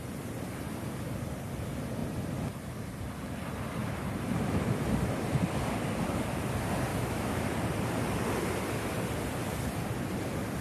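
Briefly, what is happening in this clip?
Heavy storm surf from a cyclone-driven sea breaking and washing up a sandy beach, in a continuous noise that swells in surges as each set of waves comes in. Wind buffets the microphone.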